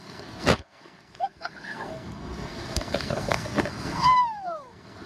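A person's shrill, high-pitched laughter in short bursts, with a long falling whoop about four and a half seconds in, over breaking surf splashing and rushing across the camera as a wave knocks it over. A sharp whoosh of water hits about half a second in.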